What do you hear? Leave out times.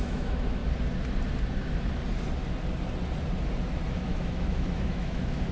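A carbureted Ford's engine running steadily with road noise while it cruises along, with no change in speed.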